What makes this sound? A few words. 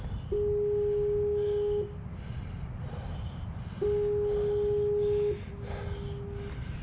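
metal detector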